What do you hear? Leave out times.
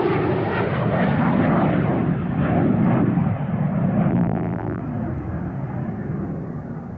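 Panavia Tornado GR.4's twin RB199 turbofan engines as the jet flies past.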